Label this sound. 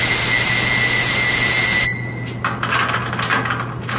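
combination lock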